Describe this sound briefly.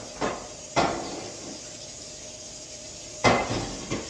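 Kitchen clatter.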